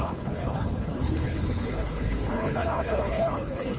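Men's voices calling out, twice in short spells, over the steady low rumble of a vehicle engine running.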